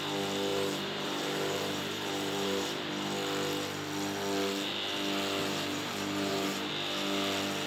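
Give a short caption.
Log rounding machine running.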